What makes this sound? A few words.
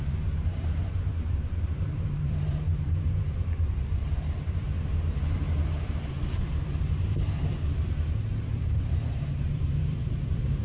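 rumble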